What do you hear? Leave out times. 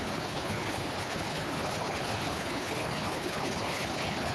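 Mountain stream rushing over and between boulders in small white-water rapids, a steady, even rush of water.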